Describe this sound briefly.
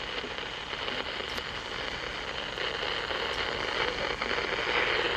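Loud, steady hiss of static from a small portable television tuned to an empty UHF channel, switching on suddenly, with a few faint clicks in it.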